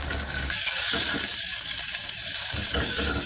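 Garlic and cut chilli sizzling in hot oil in a pot while being stirred with a silicone spatula, with a couple of light knocks of the spatula against the pan a little after two and a half seconds in.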